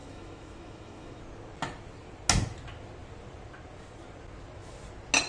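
Kitchenware knocks and clinks: a click about one and a half seconds in, a louder knock a moment later, and a short metallic clatter near the end as a stainless-steel pressure cooker is set on the gas stove.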